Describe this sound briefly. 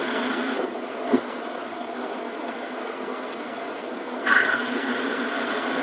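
Metal lathe running.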